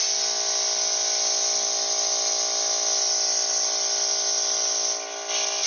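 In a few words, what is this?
air compressor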